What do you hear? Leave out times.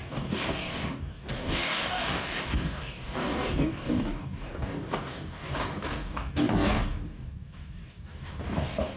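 Large cardboard boxes scraping and rustling against each other as a printed outer sleeve is slid off a plain inner box and the box is handled.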